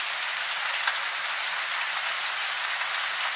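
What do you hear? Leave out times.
Steady rain falling, an even hiss of many drops with now and then a slightly sharper tick.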